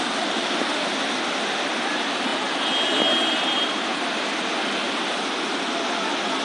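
Steady rushing of a fast, muddy flooded river, a loud even roar of water. A brief high tone sounds faintly over it about three seconds in.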